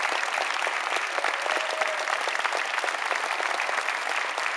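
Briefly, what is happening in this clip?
A group of people applauding.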